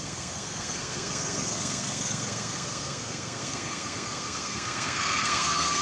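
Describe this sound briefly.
A motor vehicle running on a road nearby.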